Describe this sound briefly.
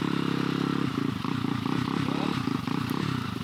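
MRF pit bike's single-cylinder engine pulling away over sand. The engine note rises and falls again and again as the throttle is opened and closed.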